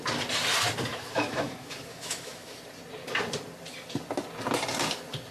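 Scattered faint knocks, clicks and rustles of things being handled and moved.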